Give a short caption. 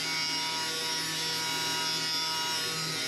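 A steady mechanical hum from a machine running in the workshop.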